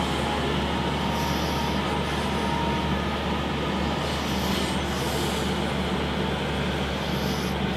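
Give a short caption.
A steady droning hum with hiss, unchanging throughout. Over it comes an occasional soft rustle of paracord strands being pulled through and snugged down.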